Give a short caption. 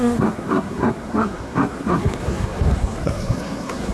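Honey bees buzzing around an opened hive: a steady hum, with single bees flying close past and their pitch wavering, and scattered knocks and rustles in between. The colony is agitated and defensive, attacking the beekeeper.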